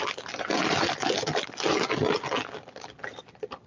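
Plastic zip-top bag of jewelry crinkling as it is handled, in two or three rustling bursts that trail off into a few faint clicks.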